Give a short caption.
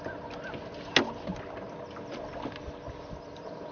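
Bass boat sitting on the water.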